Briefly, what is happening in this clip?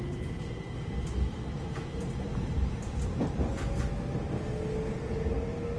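Stockholm metro train running, heard from inside the car: a steady low rumble with scattered sharp clicks from the track.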